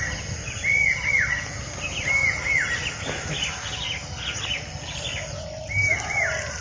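Outdoor ambience with a bird calling over and over: a short phrase of two or three arched notes, repeated about every second and a quarter, pausing in the middle while other birds chirp, then starting again near the end. A steady high hiss runs underneath.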